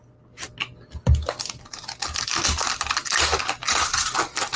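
A foil pack of 2020 Panini Contenders Draft Picks football cards being torn open and crinkled by hand, with dense crackling rustle through the second half. Before it, a few light clicks and a soft thump about a second in.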